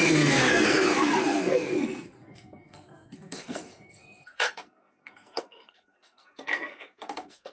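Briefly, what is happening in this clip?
Usha food processor motor running with its juicer attachment on pomegranate seeds, a steady whine.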